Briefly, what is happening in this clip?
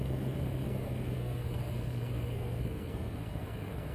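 Motorcycle engine running at low speed.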